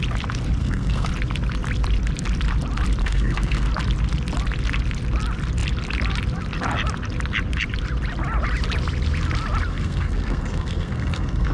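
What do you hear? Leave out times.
Mallards, a hen and her nearly grown brood, quacking at intervals while feeding on oats in the water, with many quick clicks from their bills dabbling. A steady low rumble runs underneath.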